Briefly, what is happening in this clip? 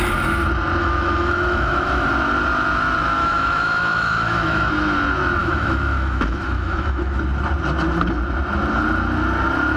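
SK Modified race car's V8 engine heard through an in-car camera, its pitch rising and falling as the car accelerates down the straights and lifts for the corners, with wind and other cars around it.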